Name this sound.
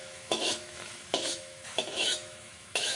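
wok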